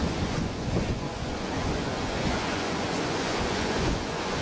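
Storm-driven ocean surf breaking and washing up the beach in a continuous rush, with strong wind buffeting the microphone.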